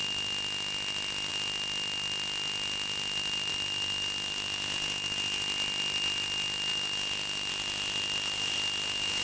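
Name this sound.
radio static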